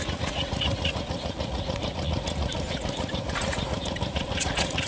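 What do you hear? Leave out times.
A small engine running steadily in the background, with scattered sharp clicks.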